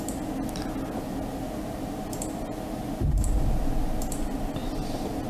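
Computer mouse clicking a few times, faint and spaced out, over a steady low hum. A dull low thump a little past halfway is the loudest sound.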